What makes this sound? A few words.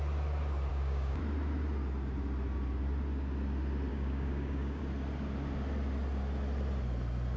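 telehandler engine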